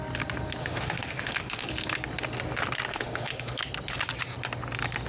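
Plastic packaging crinkling and rustling in dense, irregular crackles as a new road bike is unwrapped.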